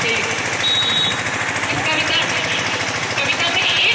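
A crowd of young people clapping and calling out, with a voice over a loudspeaker, all loud and dense.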